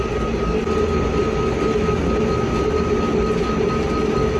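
Metal lathe running with its chuck spinning a steel bar while a cutting tool faces the bar's end: a steady machine hum with a faint high steady tone.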